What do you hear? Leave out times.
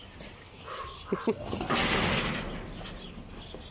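An animal's sounds.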